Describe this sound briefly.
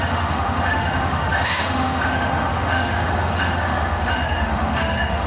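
New Jersey Transit PL42AC diesel locomotive sounding its horn in the grade-crossing pattern.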